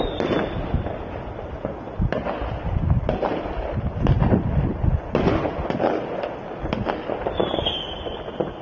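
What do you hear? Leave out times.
Many fireworks going off.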